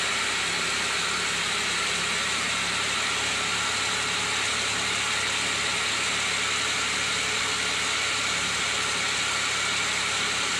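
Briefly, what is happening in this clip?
TAFE 45 DI tractor's diesel engine running steadily while the hitched hydraulic trailer tips its load of soil.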